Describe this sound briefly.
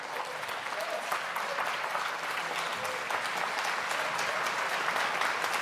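Audience applauding, many hands clapping.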